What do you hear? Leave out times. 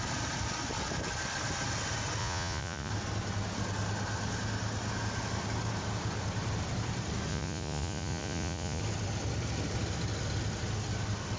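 1978 Ford F-150's engine idling steadily.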